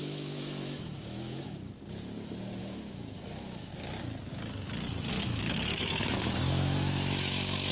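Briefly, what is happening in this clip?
Kawasaki Brute Force 750 ATV's V-twin engine revving up and down as it spins donuts in dirt.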